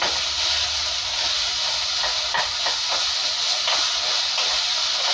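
Food sizzling steadily as it fries in a deep frying pan, with a few faint ticks and pops.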